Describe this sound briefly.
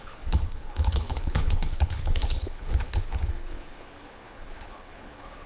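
Typing on a computer keyboard.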